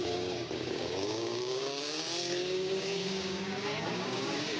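Autocross race cars' engines revving hard on the dirt track. The pitch climbs for a second or two as they accelerate, drops, then climbs again near the end.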